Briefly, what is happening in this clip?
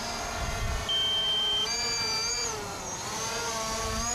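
DJI Mavic Pro quadcopter's propellers whining in flight, the pitch rising and falling as the drone manoeuvres, with a few short high steady beeps over it.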